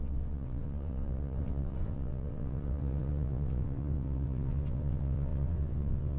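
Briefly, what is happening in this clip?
Renault T High 520 truck's six-cylinder diesel engine running with a steady low rumble.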